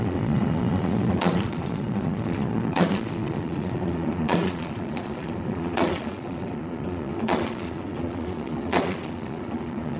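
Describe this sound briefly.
A concrete mixer's hoist engine running steadily.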